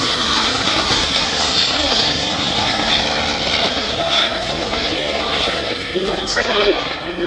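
Rotary engine of a First World War Sopwith fighter running steadily as the biplane flies low past, with commentary speech over it near the end.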